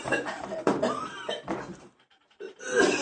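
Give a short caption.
A man coughing and clearing his throat hard in several fits, his mouth burning from a very hot chilli.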